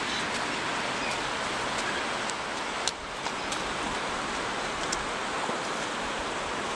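Steady outdoor hiss of background noise, with a few faint clicks and scrapes as a toddler's sticks and footsteps meet the dirt path.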